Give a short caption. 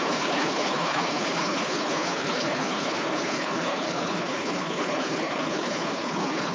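Interior of a rubber-tyred 1966 MR-63 Montreal Metro car running through the tunnel.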